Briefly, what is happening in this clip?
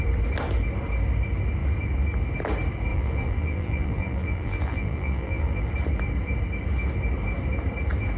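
Shikra hawk feeding on a pigeon carcass: sparse sharp clicks and snips of beak and talons tearing at flesh and feathers.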